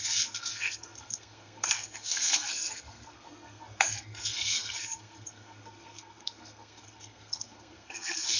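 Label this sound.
spoon in bowl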